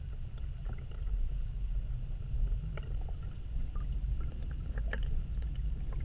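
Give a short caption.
Underwater sound picked up by a submerged camera: a steady low rumble of moving water with scattered clicks and knocks.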